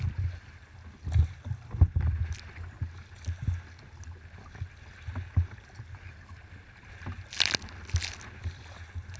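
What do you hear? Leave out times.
Wind buffeting the microphone of a deck-mounted camera on a kayak, a low rumble that swells and drops with the gusts. Over it come irregular sharp splashes as the paddle and the chop strike the water and the hull.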